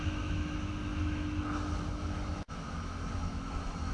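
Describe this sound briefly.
Polaris Sportsman 550 ATV's single-cylinder four-stroke engine running steadily while riding.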